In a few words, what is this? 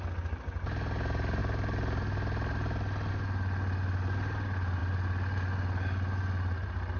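ATV engine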